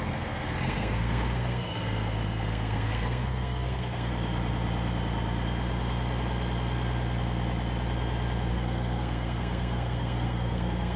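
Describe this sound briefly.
Caterpillar C15 Acert 15.2 L inline-six turbo diesel of a Peterbilt 388 semi idling steadily, with a thin high whine above the engine note.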